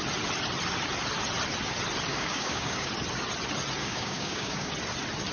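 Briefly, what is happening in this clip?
Whitewater rapids of a strong-flowing mountain river rushing over boulders: a steady, dense rush of water.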